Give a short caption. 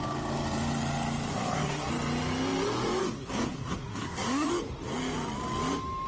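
Monster truck engines revving hard and repeatedly.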